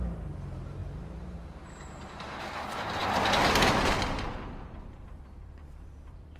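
A vehicle engine's low, steady running hum, with a swell of rushing noise that builds to a peak about three and a half seconds in and fades away. The hum cuts off suddenly at the end.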